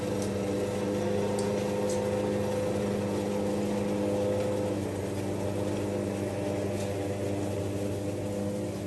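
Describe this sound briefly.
Steady electric hum of a kitchen appliance running, made of several even low tones, with a few light clinks of a spoon against a plastic plate.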